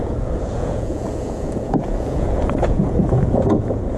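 Steady low rumble of wind on the microphone, with a cluster of footsteps and short knocks of handled gear on concrete in the second half.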